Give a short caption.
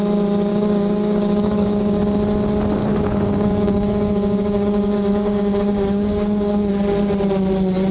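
Multirotor drone's propellers and motors humming steadily while it hovers.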